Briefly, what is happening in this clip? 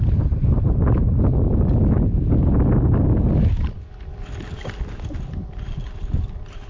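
Wind buffeting the microphone on open water, a loud low rumble with a few sharp clicks.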